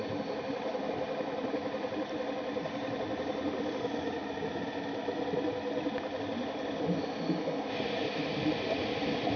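Small electric ROV thrusters running underwater: a steady whirring hum with several whining tones over a wash of water noise. A higher whine grows louder about eight seconds in.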